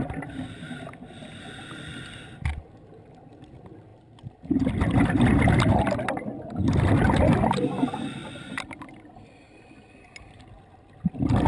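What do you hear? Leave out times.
Scuba regulator breathing close to the microphone.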